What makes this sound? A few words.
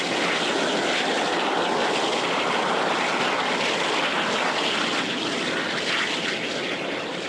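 jet engine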